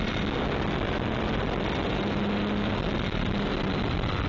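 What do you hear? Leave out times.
Model airplane's motor and propeller running in flight, picked up loud by an onboard camera along with wind rush.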